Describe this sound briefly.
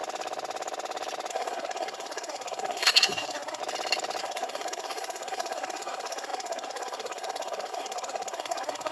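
A steady motor hum that does not change in pitch or level. Over it come a few sharp clicks and knocks.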